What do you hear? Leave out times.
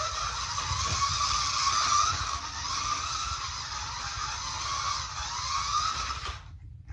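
Secondhand Scalextric slot car lapping the track: a whining, buzzing electric motor whose pitch rises and falls with speed, a car the owner calls as noisy as hell and in need of cleaning and servicing.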